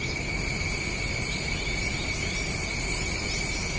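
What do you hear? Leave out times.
Steady insect chorus in the background, a continuous high trilling sitting at two pitches, over a low hum of outdoor noise.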